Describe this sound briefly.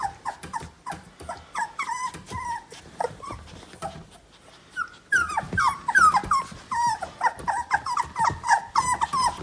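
Seventeen-day-old Labrador Retriever puppies squeaking and whimpering in many short, high calls that slide downward in pitch.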